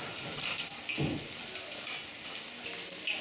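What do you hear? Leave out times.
Small fried fish tipped back into hot oil in a wok, sizzling and crackling steadily.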